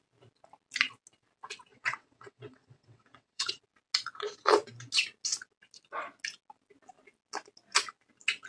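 Close-miked chewing of a mouthful of curry and rice: irregular wet smacks and clicks of the mouth, a few louder ones about a second in, around the fifth second and near eight seconds.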